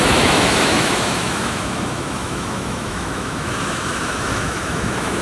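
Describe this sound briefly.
Atlantic surf breaking on a sandy beach.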